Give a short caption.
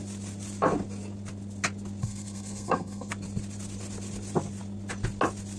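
Hands working lavash dough on a countertop.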